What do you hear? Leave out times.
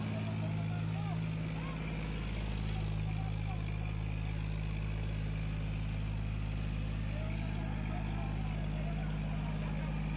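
John Deere 5105 tractor's three-cylinder diesel engine running at a steady, constant speed while pulling a harrow through deep sand, with crowd voices over it.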